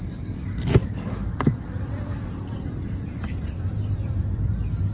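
Steel cleaver knocking down through squid onto a plastic cutting board: two sharp knocks about a half and one and a half seconds in, then a few fainter taps, over a steady low background hum.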